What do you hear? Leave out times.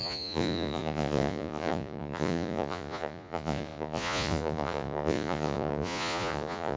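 Vuurwerkmania 'Dragon Fire' 25-shot firework cake firing.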